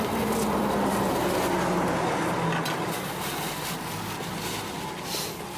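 A passing motor vehicle's engine hum, growing loudest about a second or two in and then slowly fading away.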